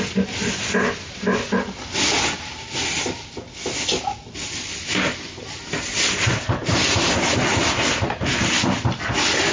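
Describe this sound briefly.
Close-up eating sounds: chewing.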